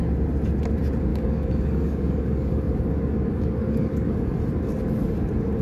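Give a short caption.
Steady low cabin noise of a jet airliner in flight, with faint light clicks of a plastic meal box being handled.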